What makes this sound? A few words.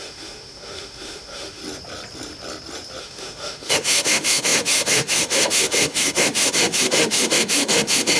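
hand saw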